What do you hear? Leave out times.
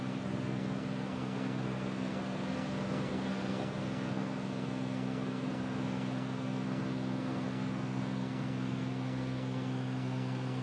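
Cabin drone of a 1977 Cessna U206G floatplane's six-cylinder piston engine and propeller in flight after takeoff: a loud, steady hum made of a stack of low tones.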